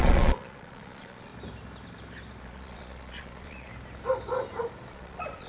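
A steady engine hum with a voice over it cuts off abruptly less than half a second in, leaving quiet outdoor ambience. About three and a half seconds in comes a quick run of three short animal calls, and one more follows a moment later.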